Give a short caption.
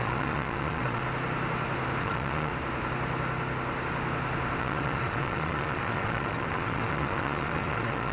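A river boat's engine running steadily under way: a constant low drone with a fine, even pulse.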